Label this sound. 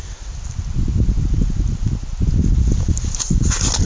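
wind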